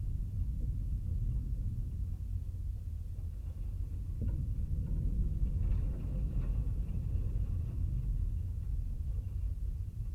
Chain link fence at Research Station - chain link fence
The Research Station has a metal chain-link fence to keep out activists and protesters. The fence is covered by CCTV. The sun was hot making the metal expand and contract.
Stereo pair Jez Riley French contact microphones + SoundDevicesMixPre3